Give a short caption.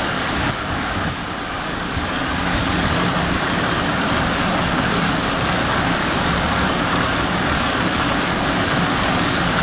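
Heavy rain falling steadily, an even hiss of rain on surfaces.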